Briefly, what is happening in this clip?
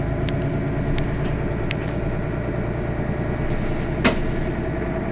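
Mercedes-Benz Citaro city bus engine idling steadily while the bus stands still. A few short, sharp noises stand out over it.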